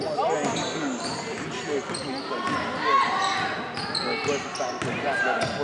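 Basketball dribbling and bouncing on a hardwood gym floor, with sneakers squeaking and many indistinct voices talking over one another in the echoing gym.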